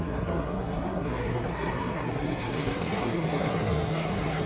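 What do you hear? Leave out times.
Helicopter flying, with a steady rotor beat under an engine hum.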